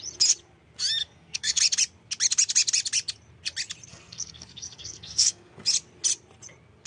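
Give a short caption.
Male olive-backed sunbird (sogon) singing.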